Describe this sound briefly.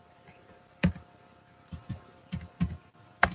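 Computer keyboard keys being pressed.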